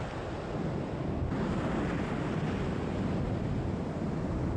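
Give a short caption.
Rough sea surf breaking and washing over rocks, with wind buffeting the microphone.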